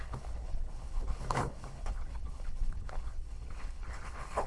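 Tarot card decks handled and set down on a tabletop: irregular soft clicks and rustles of card stock, with two brief murmured vocal sounds.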